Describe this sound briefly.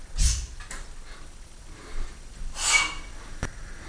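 A person's forceful exhalations while working through sword movements.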